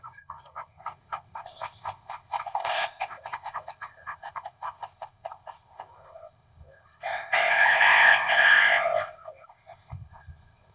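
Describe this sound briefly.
Gamefowl roosters crowing.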